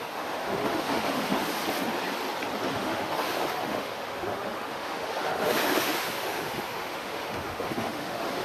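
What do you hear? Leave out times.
Small waves washing and splashing over shoreline rocks, with wind buffeting the microphone.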